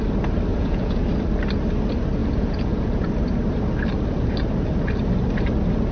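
Close-up chewing of crunchy fried food, with many small, irregular crackles, over a steady low hum.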